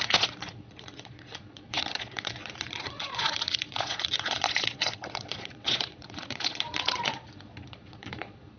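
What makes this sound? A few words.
candy wrapper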